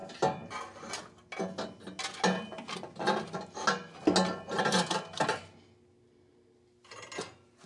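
Stainless steel exhaust header clanking against the engine and its own tubes as it is fitted to the cylinder head of a Mazda B2000: a rapid run of metallic knocks with a ringing tail for about six seconds, then one more knock near the end.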